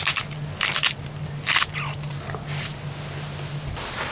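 Salt shaker shaken over a bowl of clams in water, in a few quick sharp rattles over the first two seconds; soft rustling near the end.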